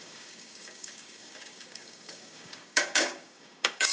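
Corn fritters frying in a deep fryer's oil at 325 degrees: a faint, steady sizzle. About three seconds in, a short louder burst of breathy laughter, then a brief click.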